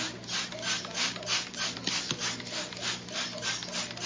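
Plastic trigger spray bottle pumped rapidly, about four hissing spritzes of water a second with the trigger clicking, misting water over unbaked baguette dough.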